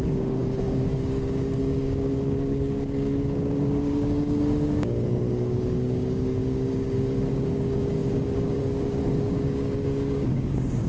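Motorcycle engine running under way, heard through a microphone inside the rider's helmet. Its pitch climbs slowly, then drops with a click about four and a half seconds in as it shifts up a gear, and climbs again.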